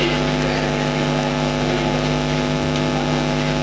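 Steady electrical mains hum in the microphone and sound system: a low, unbroken buzz with many evenly spaced overtones.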